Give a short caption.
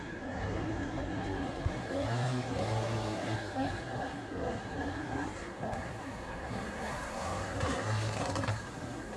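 Stihl two-stroke chainsaw running, its engine revving up and down over and over.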